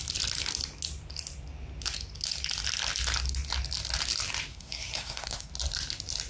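A small candy wrapper crinkling and tearing as fingers pick it open, in irregular crackles with a short lull about one and a half seconds in.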